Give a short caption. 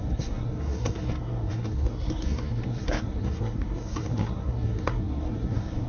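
Scattered light clicks and taps of trading cards being handled on a table, over a low steady hum.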